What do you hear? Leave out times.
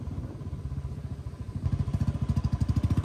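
Royal Enfield Bullet 350's single-cylinder engine running on the move through slow traffic.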